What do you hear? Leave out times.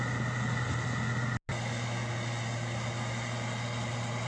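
Combine harvester running while harvesting wheat.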